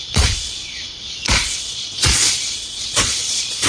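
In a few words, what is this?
hoe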